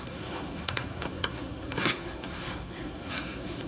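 Light taps, small clicks and soft rustling of a thin spring-roll wrapper being laid down and smoothed flat on a plastic cutting board by hand, the sharpest tap about two seconds in.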